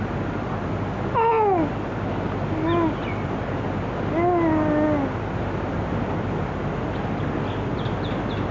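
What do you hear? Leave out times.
A young baby cooing and babbling.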